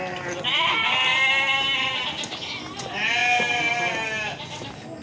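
Penned livestock bleating repeatedly: a series of long, wavering bleats, one every couple of seconds.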